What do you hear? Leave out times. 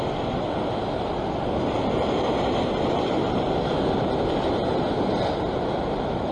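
Ocean surf washing steadily over a rock ledge.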